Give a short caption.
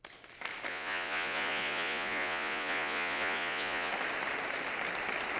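A last piano chord dies away.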